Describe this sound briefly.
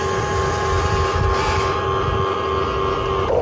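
Radio-controlled scale model machinery running.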